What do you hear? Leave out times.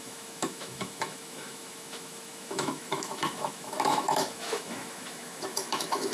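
Picking a 50 mm pin-tumbler padlock with a tension wrench and a spearhead pick. Irregular small metallic clicks and scraping come as the pins are jiggled and levered into place, with a few sharper clicks and two short lulls.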